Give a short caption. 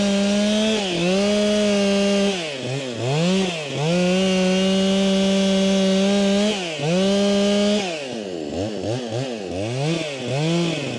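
Stihl two-stroke chainsaw at full throttle, boring into the base of a tree trunk: the engine note holds high and steady under load with brief dips.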